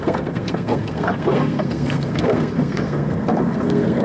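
A boat's engine running steadily, with wind buffeting the microphone and a few small knocks scattered through it.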